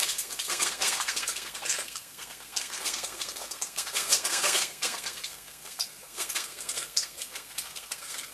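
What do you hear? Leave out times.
Geiger-Müller counter with a Soviet STS tube clicking irregularly, each click a detected radiation particle, with stretches of rapid clicking.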